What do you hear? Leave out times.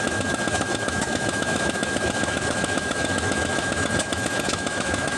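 Antique stationary flywheel gas engines running, a steady chugging of even exhaust beats, with a thin steady high tone alongside.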